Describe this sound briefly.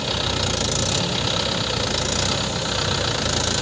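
Mahindra 575 DI tractor's diesel engine running steadily while it hauls a loaded trolley over loose soil.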